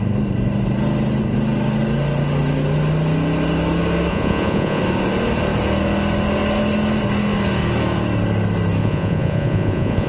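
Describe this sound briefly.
Vintage stock car's engine heard from inside the cockpit at racing speed.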